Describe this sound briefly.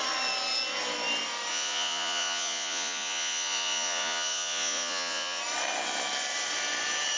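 Radio-controlled model helicopters flying aerobatics: engine and rotor whine from several machines at once, the pitch constantly sliding up and down as they manoeuvre.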